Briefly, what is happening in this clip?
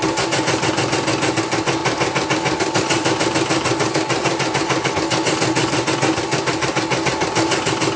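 Computerized embroidery machine stitching steadily, its needle bar running at a rapid, even ticking rhythm as the hoop moves the fabric under the needle.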